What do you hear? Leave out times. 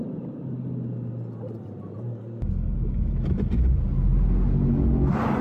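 Car engine running and revving, heard from inside the car.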